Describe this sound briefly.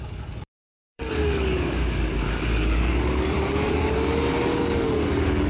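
Truck engine running on the road, mixed with wind and road noise.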